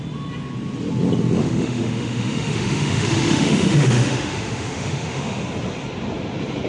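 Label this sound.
passing train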